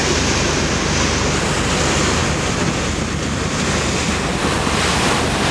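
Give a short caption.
Sea water rushing and splashing along the bow of a wooden sailing boat under way, with wind buffeting the microphone.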